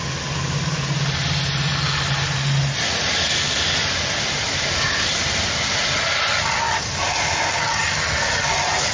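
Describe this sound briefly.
Water from a garden hose spraying onto a lawn edger's engine and plastic deck, a steady hiss and splash.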